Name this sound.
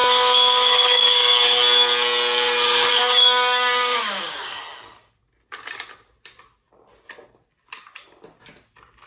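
power tool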